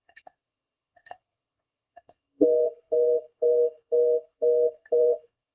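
Three faint keypad clicks as 630 is dialed on a Cisco IP Communicator softphone, then its fast busy (reorder) tone, six short beeps of two blended low tones at about two a second: the call is refused because the phone's 'local' calling search space cannot reach the manager's partition.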